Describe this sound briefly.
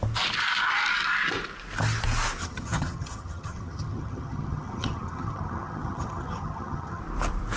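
Hands assembling a small carbon-fibre FPV drone frame with a hex screwdriver: scattered light clicks and taps of screws, tools and frame parts.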